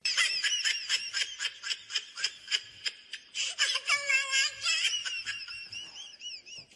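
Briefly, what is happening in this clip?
A person shrieking and laughing in rapid high-pitched bursts while being chased by a white domestic goose.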